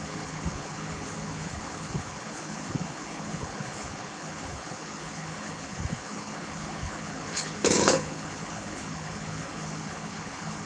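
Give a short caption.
Steady machine hum and hiss, like an electric fan running.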